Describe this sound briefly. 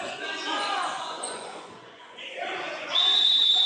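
Spectators' voices and shouting in a gym.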